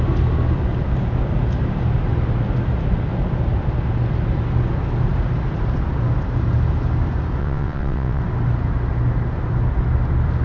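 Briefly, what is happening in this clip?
Road traffic: cars driving along the street beside the railroad crossing, over a steady low rumble.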